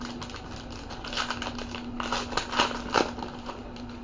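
Trading card pack wrapper being torn open and crinkled by hand: a run of crackling rustles, loudest between about one and a half and three seconds in.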